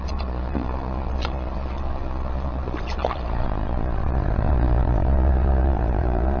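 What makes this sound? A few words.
wind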